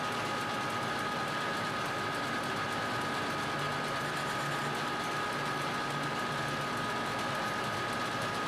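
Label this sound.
metal lathe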